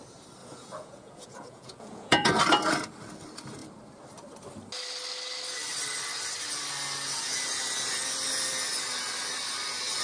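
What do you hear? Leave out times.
Angle grinder with a cutting disc cutting through a steel square tube.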